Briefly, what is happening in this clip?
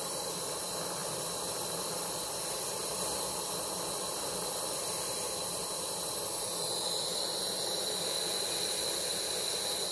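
Steam hissing steadily from an Aster BR 96 live-steam Gauge 1 model locomotive, with a thin high whistle running through the hiss.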